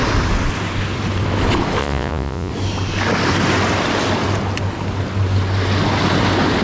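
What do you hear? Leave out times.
Ocean surf.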